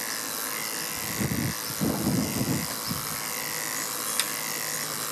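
Electric dog-grooming clippers running steadily while being drawn through a dog's coat. A few louder, low rumbles come through about one to two and a half seconds in.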